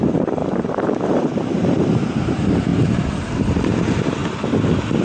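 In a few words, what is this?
wind noise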